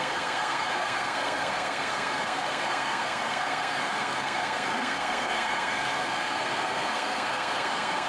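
Hot-air rework station blowing a steady hiss of air over a memory chip on a graphics card board, heating it to reflow the solder.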